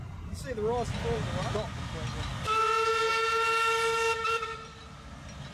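Steam locomotive whistle blown once as the C17 steam locomotive approaches the level crossing: a single steady blast of a little under two seconds, over a low rumble of train noise.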